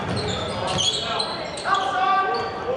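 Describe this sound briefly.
Indoor basketball game sounds in a gymnasium: a basketball dribbling on the hardwood court in repeated short knocks, under continuous voices of players and spectators calling out, echoing through the hall.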